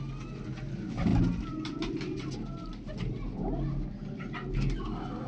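Domestic pigeons cooing, a low rolling murmur, with several short sharp wing flaps and clatters, the loudest about a second in, as a bird is caught and handled.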